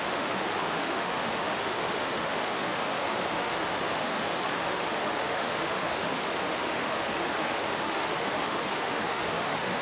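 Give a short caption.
Steady rush of whitewater on the Tallulah River, water pouring down the Oceana rapid.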